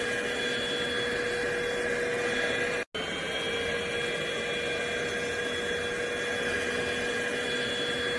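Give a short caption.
Cordless stick vacuum cleaner running at constant speed.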